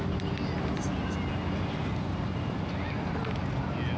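Outdoor city ambience: a steady low rumble of distant traffic, with faint voices of passers-by and a few short clicks.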